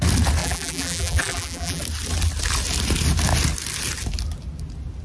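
Close rustling and crinkling from a hand-held phone being handled against its microphone, dying down about four seconds in.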